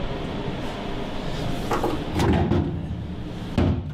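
Steady background noise with a brief stretch of voice a little past halfway and a single sharp knock near the end.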